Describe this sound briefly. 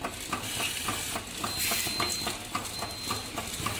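Automatic screw feeding machine running.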